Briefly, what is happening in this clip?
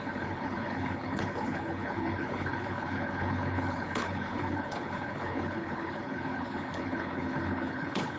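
Steady machine hum made of several fixed tones, with a scattering of short sharp clicks and knocks over it.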